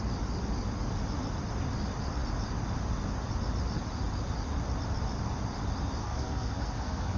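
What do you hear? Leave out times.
Insects chirping in a steady high, pulsing chorus, over a constant low rumble.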